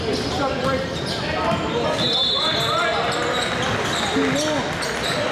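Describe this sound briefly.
Basketball being dribbled and bounced on a hardwood gym floor, short sharp knocks scattered all through, under indistinct shouts and chatter from players and onlookers, echoing in a large gym.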